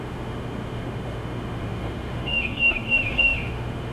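A bird singing a short phrase of about five quick, high chirping notes, starting a little past halfway, over steady outdoor background noise.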